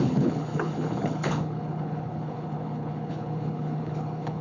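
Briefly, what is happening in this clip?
JR Central 373 series train doors closing.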